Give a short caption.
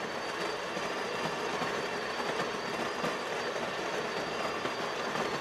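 DeLonghi Magnifica S super-automatic espresso machine's built-in conical burr grinder grinding the beans for a two-cup brew.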